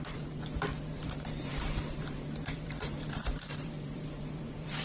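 Scattered small clicks and taps of a screwdriver and tiny stainless steel screws being handled over a laptop keyboard, with a short soft rustle about four and a half seconds in. A faint steady low hum runs underneath.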